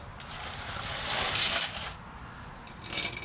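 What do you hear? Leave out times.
Metal tools and parts clinking and clattering as they are handled and moved, a few sharp clicks spread through.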